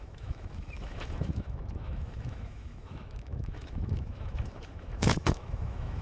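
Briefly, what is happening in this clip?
Wind rumbling on the microphone, growing louder.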